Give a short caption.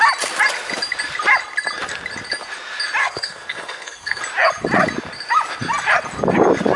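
Hunting hounds yelping and baying in quick repeated cries, typical of a pack giving tongue on a hare's trail, with faint bells ringing.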